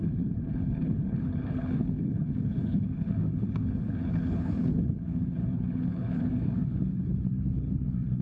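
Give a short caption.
Low, steady rumble of wind buffeting the microphone, mixed with the tyre noise of a folding bike rolling along a paved road.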